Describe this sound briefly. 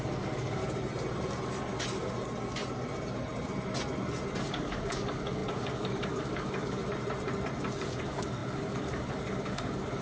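Poreba TPK80 engine lathe running under power: a steady hum from its motor and geared headstock. Scattered clicks and knocks come as the apron levers are worked.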